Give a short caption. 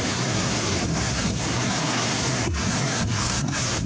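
Super Cyclone Amphan's wind and very heavy rain: a dense, steady rush of wind-driven rain.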